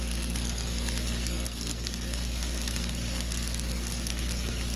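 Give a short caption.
Stick (shielded metal arc) welding: the arc crackles and sizzles steadily as the rod burns. Under it runs a steady low hum from the engine-driven Lincoln welding machine.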